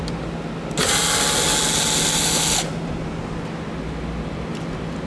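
Cordless drill running steadily for about two seconds as it backs out one of the two fasteners holding a taillight assembly, then starting again at the very end on the second fastener.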